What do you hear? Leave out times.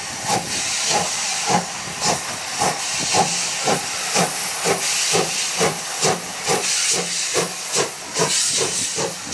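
Two-cylinder DR class 52 2-10-0 steam locomotive 52 1360-8 accelerating with a train: its exhaust chuffs come steadily faster, over a constant hiss of steam from the open cylinder drain cocks.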